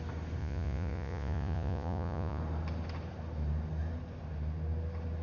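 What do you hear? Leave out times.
Caterpillar tracked excavator's diesel engine running steadily while it digs debris.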